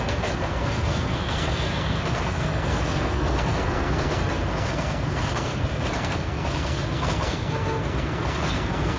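A passenger train running past on the track beside the road, mixed with steady street traffic of motorbikes and a city bus.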